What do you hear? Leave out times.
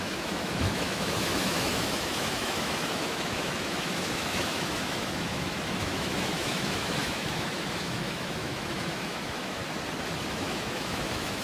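Ocean surf breaking and washing around shoreline rocks.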